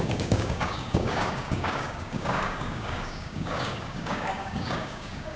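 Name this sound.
horse hooves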